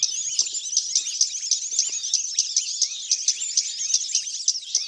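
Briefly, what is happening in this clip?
A dense, continuous chorus of high chirps and rapid sharp ticking calls from many small birds such as sunbirds, with no pauses. This is a noisy ("ribut") bird-lure recording, made to draw wild small birds down to a trapper.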